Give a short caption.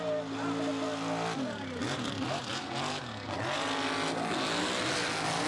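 Mega truck engine revving hard, its pitch rising and falling again and again as the throttle is worked.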